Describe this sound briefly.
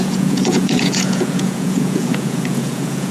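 Screwdriver tip and fingers prying at the plastic retaining tabs of a Ford E-450 steering column's clock spring: scattered small plastic clicks and scrapes.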